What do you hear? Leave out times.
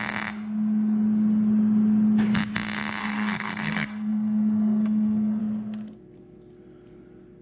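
Welding arc crackling and hissing in three bursts as a nut is welded onto a stripped steel bolt.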